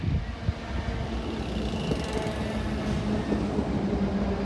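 ScotRail electric multiple unit running in alongside the platform: wheels rumbling on the rails with a steady electric hum. There are a couple of sharp knocks in the first second.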